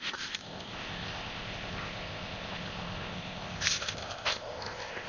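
Vibratory plate compactor running with a steady engine hum, compacting soil, with a few sharp knocks about three and a half seconds in.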